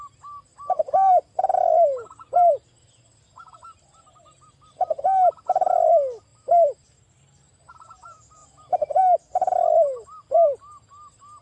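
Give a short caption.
Spotted dove and zebra dove cooing together.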